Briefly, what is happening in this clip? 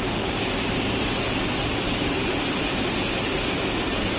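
Turbofan engines of a Boeing 747-400 freighter running close by: a loud, steady jet roar with a thin high whine on top.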